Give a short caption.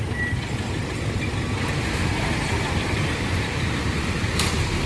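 City street traffic.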